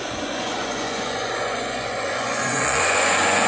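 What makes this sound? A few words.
truck engine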